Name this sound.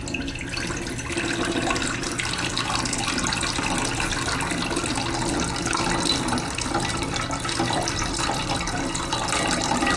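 water tap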